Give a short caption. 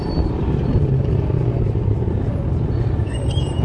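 Motorcycle engine running steadily at low speed through street traffic.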